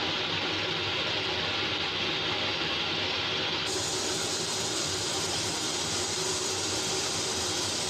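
Spicy chili sauce with chicken feet bubbling and hissing steadily in a pan as it cooks down to reduce the liquid. The hiss changes character abruptly about three and a half seconds in.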